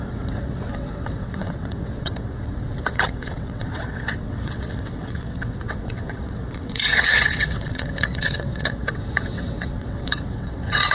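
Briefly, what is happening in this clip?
Scattered light clicks and metallic clinks of a First Gear die-cast front-loader garbage truck model being handled, its lifting arms and parts moved by hand.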